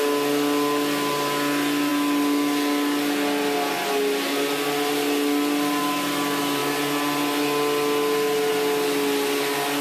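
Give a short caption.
Pressure washer's engine running steadily under load with a constant hum, over the hiss of high-pressure water spraying from a rotary surface cleaner onto wooden decking.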